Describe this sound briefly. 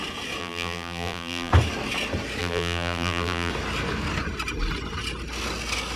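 Battery-powered toy train running on plastic track, pulling a Plarail freight car whose cargo crates bounce up and down, making a continuous busy clatter of motor, gears and rattling plastic.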